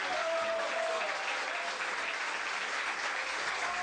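Live audience applauding steadily, with a few faint voices over the clapping.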